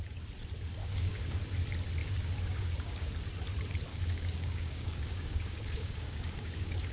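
Shallow, rocky river water flowing and trickling steadily, with a low rumble underneath.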